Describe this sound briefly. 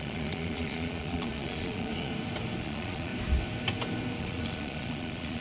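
Steady hum of a Boeing 737 cabin on the ground, a mechanical drone with several steady tones from the aircraft's running systems.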